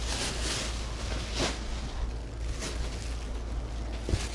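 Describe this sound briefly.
Rustling and shuffling of packaged bedding and shopping bags being rummaged through, uneven throughout.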